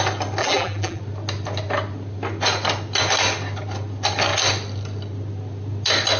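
Steel kitchen knives clinking and clattering against one another as they are handled and set down in a pile: a string of sharp clicks in small clusters, over a low steady hum.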